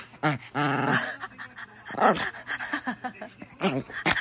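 Maltese dog growling and whining in a run of short, bending-pitch bursts while mouthing a hand in rough play.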